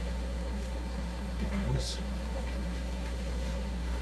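Steady electrical mains hum in the sound system, a low, even buzz under otherwise quiet room tone.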